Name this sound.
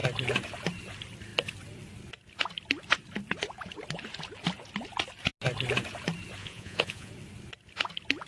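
water splashing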